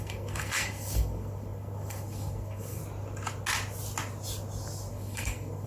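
About five scattered single keystrokes on an HP GK100 mechanical keyboard, each a short sharp clack, with pauses of a second or more between them.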